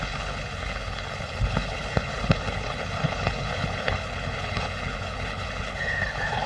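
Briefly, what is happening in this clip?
Steady hiss of an old optical film soundtrack, with a handful of scattered clicks and crackles.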